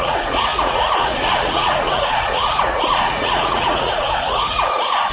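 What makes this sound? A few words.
siren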